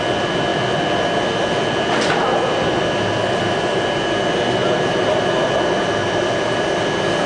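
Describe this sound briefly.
Steady mechanical hum with a couple of constant high whining tones.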